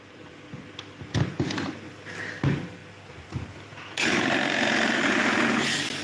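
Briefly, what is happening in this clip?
Switch clicks.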